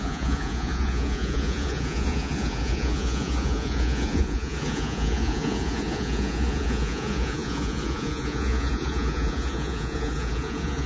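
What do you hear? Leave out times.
Muddy floodwater pouring steadily through a storm drain grate as the leaf clog is cleared, a constant rushing noise over a deep rumble.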